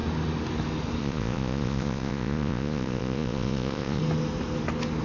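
An engine runs steadily at an even pitch throughout, with a few faint clicks near the end.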